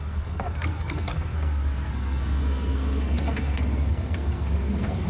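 A small wrench on a tow mirror's 10 mm mounting nut, giving a few faint metallic clicks and creaks over a steady low rumble.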